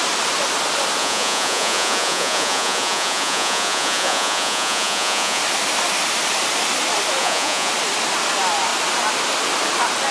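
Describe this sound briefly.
Mountain waterfall with white water cascading over boulders, a steady, even rush of water that holds unchanged throughout.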